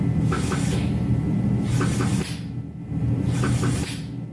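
Steady low rumble of shop machinery, likely the pit jack, as a locomotive pilot-truck wheelset is raised into its pedestal. Short hissing puffs come every second or two.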